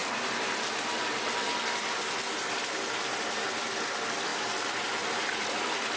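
Bathtub tap running, water pouring steadily into the tub.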